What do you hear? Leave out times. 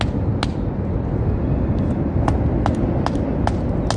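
A mallet strikes a railroad spike wedged between two 360-degree magnet-fishing magnets that are stuck together, driving them apart. There are nine sharp metallic taps.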